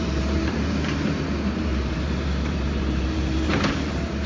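A motor running steadily: a low, even rumble with a faint hum over it, and one short knock near the end.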